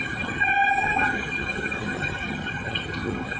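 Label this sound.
cat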